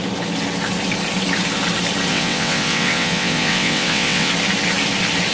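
Pork steaks frying in hot grease in a cast-iron skillet: a steady sizzle full of small crackles, getting louder about one and a half seconds in.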